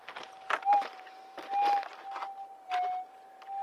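Gold prospecting metal detector's steady threshold hum, swelling briefly in pitch and level about three times as the target is brought up in the dug soil. Sharp clicks and scrapes of a small pick in stony dirt sound over it.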